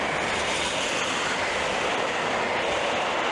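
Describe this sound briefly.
A passenger train of Corail coaches rushing past.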